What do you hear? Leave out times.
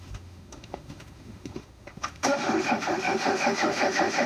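Citroën BX GTI's four-cylinder petrol engine being cold-started after standing for a few weeks.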